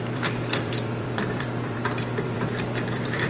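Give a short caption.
Small metal screws being threaded by hand into an aluminium slider plate and handled with a hex driver: scattered faint metallic clicks and ticks over a steady low hum.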